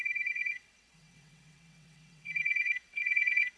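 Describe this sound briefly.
Smartphone alarm going off.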